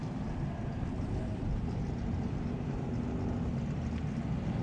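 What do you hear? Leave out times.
Drag-racing vehicles, a supercharged 5.4-litre V8 Ford F-150 SVT Lightning pickup and a Dodge Magnum, running at the starting line.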